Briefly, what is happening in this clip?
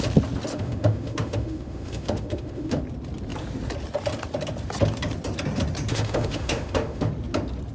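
Lahore pigeons cooing.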